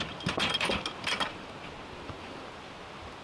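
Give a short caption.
Sawn ash log rounds being set down and stacked into a metal-mesh garden cart: hard wooden knocks of round against round, in scattered groups.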